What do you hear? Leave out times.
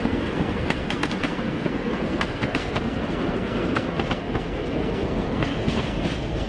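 Train wheels rolling over the track, clicking and clacking steadily over rail joints.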